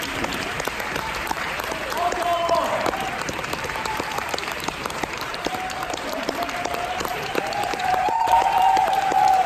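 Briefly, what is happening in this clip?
Audience applauding steadily right after the final chord of a wind-band piece.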